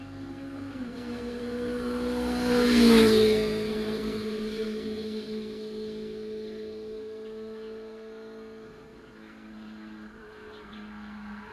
大河村, Sanwan Township, Miaoli County - motorcycle
Mountain road, There was a lot of heavy locomotives in the morning of the holidays, The sound of birds, Binaural recordings, Sony PCM D100+ Soundman OKM II